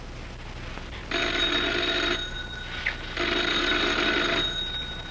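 Telephone bell ringing twice, each ring about a second long with about a second between them, over the steady hiss and hum of an old film soundtrack. The phone is answered just after.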